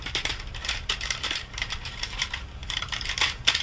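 Plastic Power Rangers in Space Deluxe Astro Megazord toy being handled and its leg parts folded and shifted: a run of irregular small plastic clicks and clacks, with the sharpest click a little before the end.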